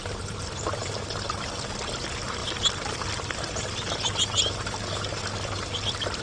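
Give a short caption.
Water trickling steadily into a small rocky pond, with brief splashes from small birds bathing in the shallows.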